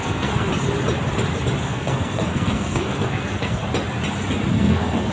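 City street traffic: cars driving past, a steady road rumble with scattered small clicks, swelling briefly near the end.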